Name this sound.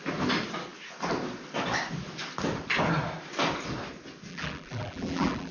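footsteps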